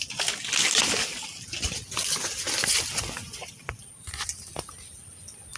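Dry leaf litter, twigs and grass rustling and crackling under a person moving through scrub, busiest over the first few seconds and then thinning to scattered small snaps. A faint, steady high tone comes in about four seconds in.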